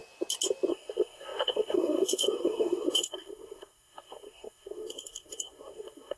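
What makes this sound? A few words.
mouse click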